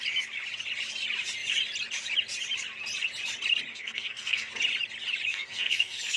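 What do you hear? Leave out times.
Budgerigars in a caged colony chattering continuously, many birds calling at once in a dense stream of quick high chirps and squawks.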